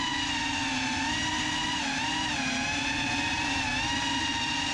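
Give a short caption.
Small quadcopter drone's electric motors and propellers buzzing in a steady whine. The pitch wavers slightly up and down as the throttle is adjusted.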